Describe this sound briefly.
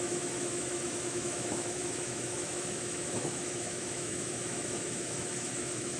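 Boiler-room machinery running steadily: a loud, even hum with a constant mid-pitched tone and a thin high whine above it.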